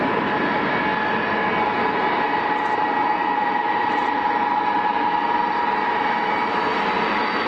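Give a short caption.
Ilyushin Il-76TD's four Soloviev D-30KP turbofans running as the freighter taxis, loud and steady: a whine of several high tones over a deep rush of jet noise.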